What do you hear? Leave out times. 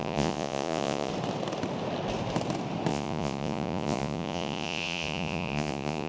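Fireworks going off in a dense, unbroken barrage of crackling and bangs from rockets and firecrackers.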